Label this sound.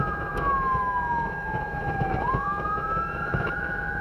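siren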